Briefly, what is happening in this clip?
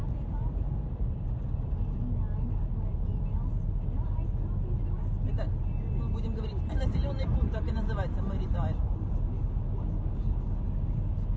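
Steady low rumble of a car driving on the road, heard from inside the cabin.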